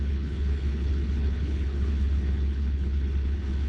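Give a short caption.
Cessna 152's four-cylinder Lycoming O-235 engine and propeller droning steadily in flight, heard from inside the cabin.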